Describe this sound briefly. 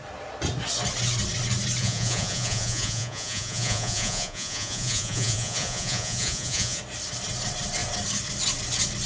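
Usuba knife blade honed by hand on a wet whetstone: rapid back-and-forth strokes of steel rubbing on stone, in two long runs with a short pause between them. A few knocks come just before the first run.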